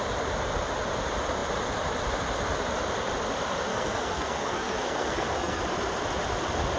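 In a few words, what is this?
stream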